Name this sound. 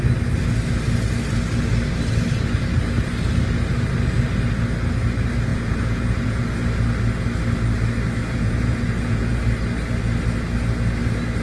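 rumble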